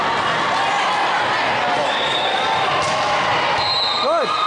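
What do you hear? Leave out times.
Indoor volleyball match in a large echoing gym: a steady din of voices calling out, volleyball hits and bounces on the court, and several short high-pitched squeals.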